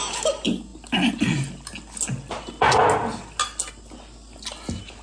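Two people slurping and chewing instant ramen noodles off forks, in short irregular bursts, with a brief louder vocal sound about two and a half seconds in.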